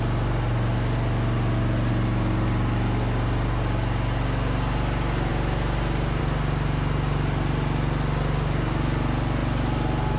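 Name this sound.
riding mower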